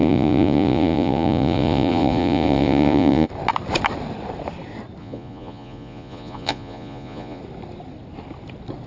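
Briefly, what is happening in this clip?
Motorboat engine running steadily.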